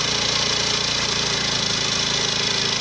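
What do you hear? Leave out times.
Walk-behind reaper harvester's 7 HP diesel engine running steadily as the machine cuts standing paddy.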